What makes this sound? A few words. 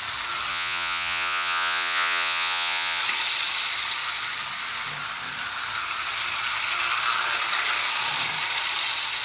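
toy train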